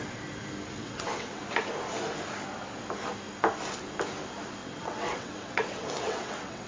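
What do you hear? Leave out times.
Wooden spatula stirring and scraping a thickening milk-and-cornflour pudding in a pan, with irregular light knocks of the spatula against the pan.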